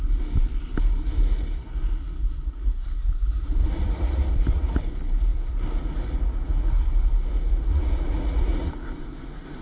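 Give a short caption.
Wind rumbling on a ski-mounted or body-worn camera's microphone while skiing down a groomed run, over the scrape of skis on packed snow.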